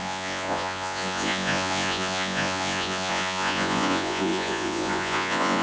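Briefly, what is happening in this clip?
Water running steadily from a kitchen tap into the sink, an even rushing hiss, with a few faint knocks of things handled in the sink.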